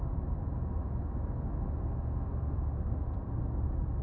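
Steady low rumble of a car driving at highway speed: engine and tyre noise on the road.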